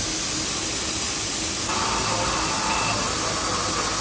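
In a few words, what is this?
CNC mill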